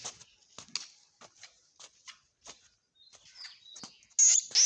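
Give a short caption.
Birds chirping in quick, scattered calls.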